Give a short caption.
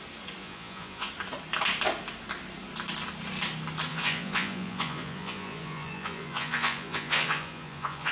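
Mustard seeds and urad dal spluttering in hot oil during tempering.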